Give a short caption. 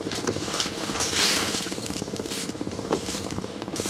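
A small boat engine running steadily with a fast, even putter.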